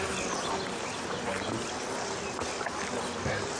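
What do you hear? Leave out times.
Flies buzzing steadily around farm animals in summer heat, with a couple of sharp clicks.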